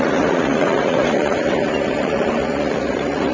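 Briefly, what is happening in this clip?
John Deere farm tractor's diesel engine running steadily at close range as the tractor manoeuvres up to a trolley's drawbar.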